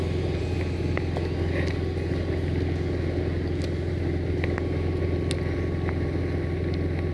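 A 2003 Moomba wake boat's engine running at a steady speed, a constant low drone, over the wash of water, with a few faint ticks.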